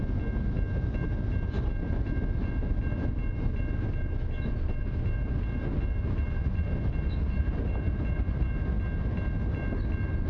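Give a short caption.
Freight train cars rolling past at a level crossing: a steady heavy rumble of steel wheels on rail, with a steady high-pitched tone running over it throughout.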